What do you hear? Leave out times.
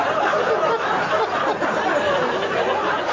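Dinner audience laughing at a joke, many voices chuckling together with some chatter.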